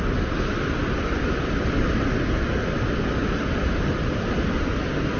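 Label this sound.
ambient noise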